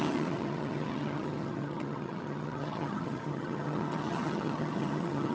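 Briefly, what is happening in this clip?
Steady road noise of a car being driven, heard from inside the cabin: engine and tyres on the road, with a few brief swishes spread through it.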